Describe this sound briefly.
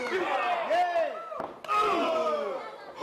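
Audience shouting and yelling, several voices calling out over each other in loud, drawn-out cries.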